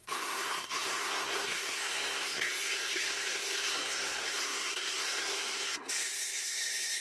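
Small electric mini vegetable chopper running: a steady whir of its motor and spinning blades, with a short break about five and a half seconds in.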